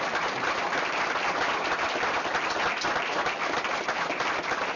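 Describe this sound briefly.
A crowd of wedding guests applauding, many hands clapping steadily.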